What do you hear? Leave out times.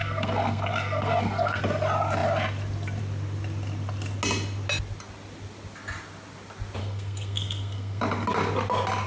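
A metal ladle stirring watery rice and lentils in an aluminium pressure cooker, scraping and sloshing.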